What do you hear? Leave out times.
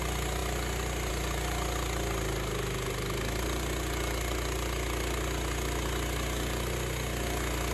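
Wood-Mizer LX25 band sawmill sawing through a pine log.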